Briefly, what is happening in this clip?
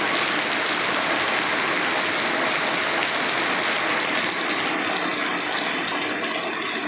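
Heavy rain falling into shallow standing water, a dense steady splashing hiss.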